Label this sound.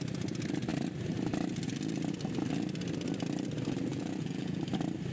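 lawn mower engine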